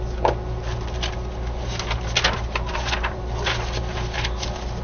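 Paper rustling with light taps and clicks as paper cards and note sheets are handled against a poster board, over a steady low hum.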